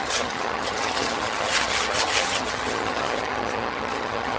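Shop rag wiped over the bottom of a billet steel crank strap by gloved hands, a rubbing sound in uneven strokes.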